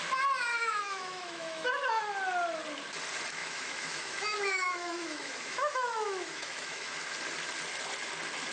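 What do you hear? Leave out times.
Bathtub spout running full into a filling bubble bath, a steady rush of water.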